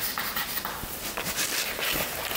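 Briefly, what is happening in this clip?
Chalk writing on a blackboard: faint scratching strokes with a few light taps.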